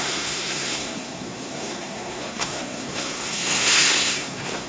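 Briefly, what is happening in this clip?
Panko breadcrumbs pouring from their bag into a small measuring cup.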